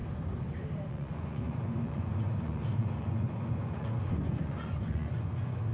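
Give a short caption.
Tatsa Puma D12F city bus's front-mounted six-cylinder diesel engine running with a steady low drone.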